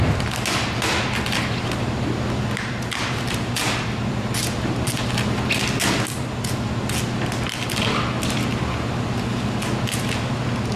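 A squeegee fitted with a shield guard is worked over vinyl wrap film on a car hood. It makes a run of quick, irregular scraping strokes over a steady low hum.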